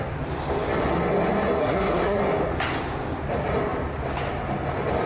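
Low steady background noise with two faint light clicks, about three seconds and four and a half seconds in.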